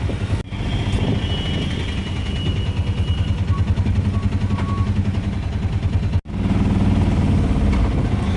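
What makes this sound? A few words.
auto-rickshaw engine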